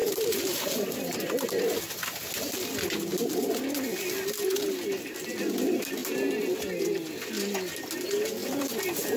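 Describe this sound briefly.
Buchón canario pouter pigeons cooing without a break, the rolling, throaty courtship coo of a male with his crop puffed up as he turns and bows to the hen. Scattered light clicks and taps sound over it.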